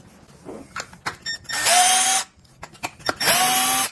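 Cordless Milwaukee power screwdriver running in two short bursts, each just under a second, with the motor pitch rising as it spins up. It is driving out the screws that hold a small plastic piece on an electric scooter's rear fork. Small clicks of the bit and screws sound between the bursts.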